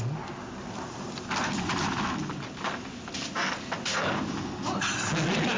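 Indistinct talking in a meeting room, broken by several sharp thumps and rustling knocks.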